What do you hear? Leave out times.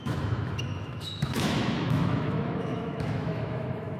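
Volleyball rally: the ball struck several times in sharp hits, starting with a forearm pass, with short squeaks of sports shoes on the court floor, echoing in a large gym.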